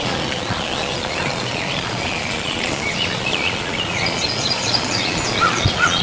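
Several wild birds singing at once, a faint chorus of short chirps and swooping whistles that overlap, with some lower calls near the end.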